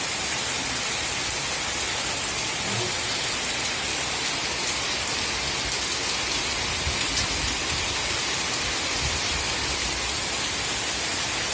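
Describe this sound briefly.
Heavy rain pouring steadily on trees and roofs, a constant even hiss.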